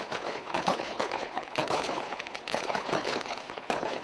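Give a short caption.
Fireworks going off.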